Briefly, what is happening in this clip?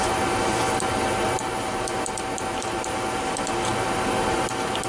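Small plastic clicks and taps, scattered and irregular, as a wireless mouse's circuit board and shell parts are handled and fitted back together, over a steady background hum with a constant tone.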